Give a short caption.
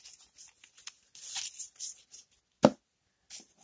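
Paper and chrome baseball cards being flipped and slid through the hands, a dry rustling and scraping of card stock.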